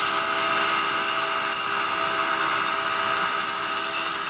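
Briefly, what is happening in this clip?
Electric scroll saw running steadily, its motor humming with the rasp of the reciprocating blade cutting through a wooden spoon blank along a curved line.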